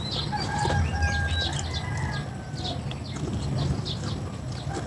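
Chickens clucking and chirping faintly in the background, many short high calls scattered throughout over a low steady rumble.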